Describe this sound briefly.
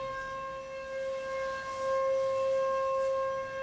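Outdoor tornado warning siren holding one steady, unchanging pitch.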